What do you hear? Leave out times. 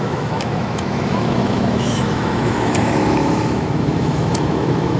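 Steady road traffic from a city street.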